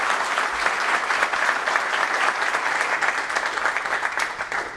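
Audience applauding, many hands clapping at once, the clapping fading away near the end.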